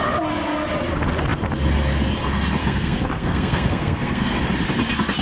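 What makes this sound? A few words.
passing train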